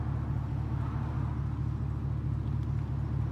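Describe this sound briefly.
Toyota 22R four-cylinder engine with a Hooker header, idling steadily with a deep, even rumble.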